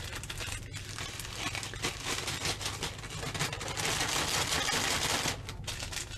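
Small plastic zip bags of diamond-painting drills crinkling and rustling as they are handled and packed together, with scattered light clicks, loudest about three and a half to five and a half seconds in.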